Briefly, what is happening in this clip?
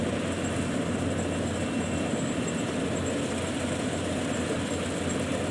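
Yanmar 82 rice combine harvester running steadily as it cuts and threshes, its engine and machinery making an even, unbroken noise.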